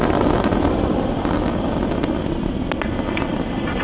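Soyuz-2.1b rocket's engines heard from the ground as a steady low rumble that slowly fades as the rocket climbs, with a few faint crackles.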